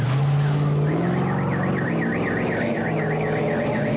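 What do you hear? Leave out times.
Engines of several G-body Chevrolet cars revving and pulling away one after another, their pitch rising and falling repeatedly.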